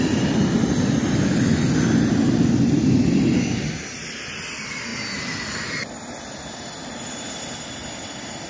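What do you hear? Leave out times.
Homemade model jet turbine on an ice sled running with a high whine that rises and falls in pitch.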